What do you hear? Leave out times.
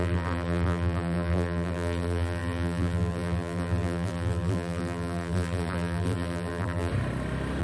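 Small motorcycle and scooter engines running steadily at low speed, with a few light clicks and knocks.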